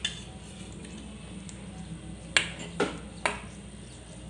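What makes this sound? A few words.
spoon in pan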